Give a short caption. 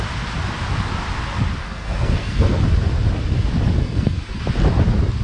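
Wind buffeting the camera microphone.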